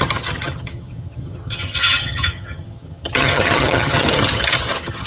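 Cherry wood chips dropping into a Masterbuilt electric smoker's metal wood-chip loader tray: light clicks and rattles, scattered at first and then a denser run in the second half.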